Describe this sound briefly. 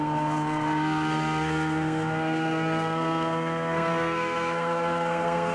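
A Honda race car's four-cylinder engine heard from inside the cabin, running hard at high revs.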